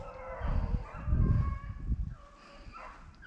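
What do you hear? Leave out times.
A pack of rabbit hounds baying while running a rabbit: several drawn-out bawls, the later ones falling in pitch.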